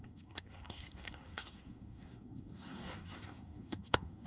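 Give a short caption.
Small hatchet chopping a stick of kindling.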